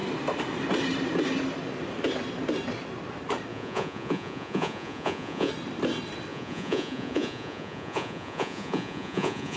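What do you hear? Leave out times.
Hungarian MÁV-Start passenger coaches rolling past, their wheels clattering steadily over rail joints and points.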